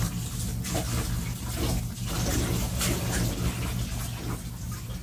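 A dog chewing broccoli close to the microphone: crunching and mouth noises in quick irregular clicks, over a steady low hum.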